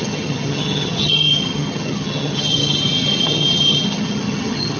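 Traffic noise of a jammed road: a steady rumble of running vehicle engines, with a short, loud horn blast a little over a second in and a longer, fainter horn about three seconds in.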